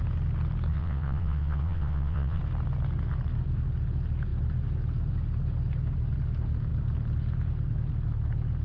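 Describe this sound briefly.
Off-road 4x4's engine under way on a dirt track.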